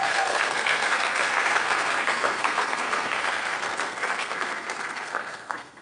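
Audience applauding, the clapping tapering off and stopping near the end.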